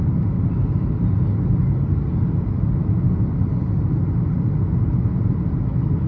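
Steady low rumble of cabin noise inside a Boeing 737 MAX 8 in flight: airflow over the fuselage and its CFM LEAP-1B engines, heard through the cabin while the jet descends towards landing.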